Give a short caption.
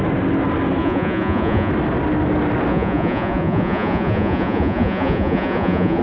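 Airbus A350-1000's Rolls-Royce Trent XWB-97 jet engines running loud and steady: a dense roar with a whine that slowly falls in pitch.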